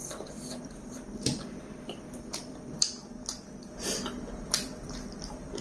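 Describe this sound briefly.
Close-miked eating by hand: wet, sticky clicks and smacks of fingers squishing chicken biryani in gravy and of a mouth chewing.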